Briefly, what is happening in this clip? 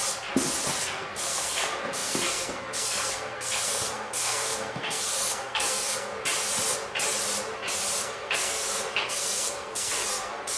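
Paint spray gun spraying primer onto cabinet doors in short passes.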